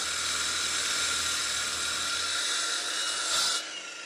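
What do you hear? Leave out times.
Baier wall chaser cutting a groove into a masonry block, a steady loud grinding.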